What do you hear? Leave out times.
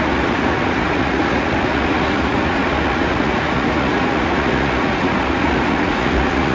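Steady background room noise: an even hiss with a low hum, unchanging throughout.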